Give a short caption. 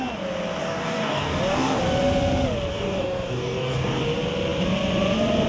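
FPV quadcopter's four BrotherHobby Returner 2207 2700kv brushless motors and propellers whining, heard from the onboard camera.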